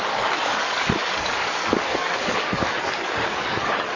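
Steady, dense noise like a crowd clapping, with scattered single claps or knocks standing out.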